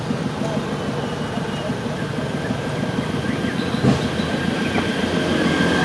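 A distant vehicle's steady hum and high whine, growing louder toward the end, with one short knock about three and a half seconds in.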